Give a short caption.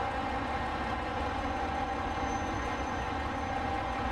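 Steady engine drone of a train standing at the platform, running at idle.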